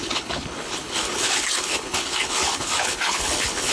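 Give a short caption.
Thin foam packing wrap handled and unrolled by hand.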